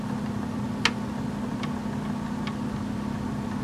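Plastic (acetate) eyeglass frame handled and turned in the fingers: one sharp click about a second in and two fainter ticks after, over a steady low hum.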